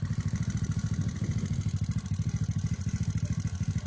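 Icebear Mad Dog scooter's single-cylinder four-stroke engine, bored out to 171cc with a big bore kit, idling steadily with a rapid even exhaust pulse.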